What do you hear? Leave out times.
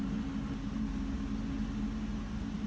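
A steady low hum at a constant pitch, with a faint rumble underneath.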